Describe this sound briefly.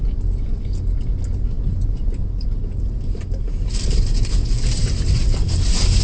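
A man chewing a bite of soft corn-tortilla taco, faint mouth clicks over the low steady hum of a car interior.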